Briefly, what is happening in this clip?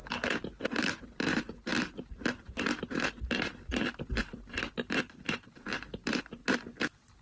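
A person biting and chewing dry chalk close to the microphone.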